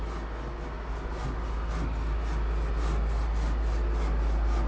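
Rubbing and scraping noise from a handheld camera carried while walking, a rustling about twice a second in step with the steps, over a steady low rumble.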